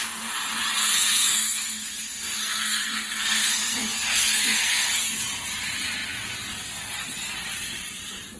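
Steam locomotive hissing. The hiss swells and fades several times, then dies away toward the end, over a faint steady low hum.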